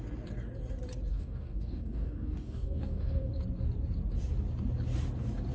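Steady low rumble inside a parked car's cabin, with faint clicks of mouth sounds from chewing kimbab.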